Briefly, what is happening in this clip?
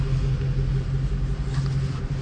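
Dodge R/T 5.7-litre HEMI V8 idling steadily, heard from inside the car's cabin.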